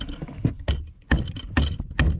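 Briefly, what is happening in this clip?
Rubber mallet striking a steel strap hinge clamped in a bench vise, bending it over.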